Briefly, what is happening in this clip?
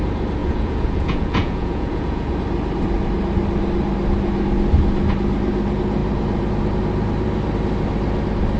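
Mercedes-Benz Citaro Facelift LE city bus engine idling steadily, with a few short clicks over it.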